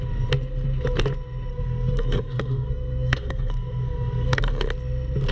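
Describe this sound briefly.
Bobcat E10 mini excavator's diesel engine running steadily with a constant whine over its rumble, and frequent sharp knocks and clanks as the machine works at a palm stump.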